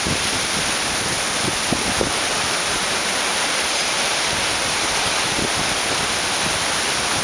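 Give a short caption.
Heavy rain falling steadily.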